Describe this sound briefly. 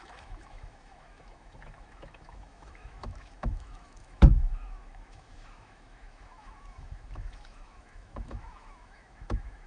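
A distant flock of geese honking and chattering throughout, with the knocks and splashes of a canoe paddle over it.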